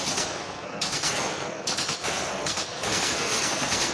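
Automatic rifle fire in long, rapid bursts that run almost without pause. It starts abruptly.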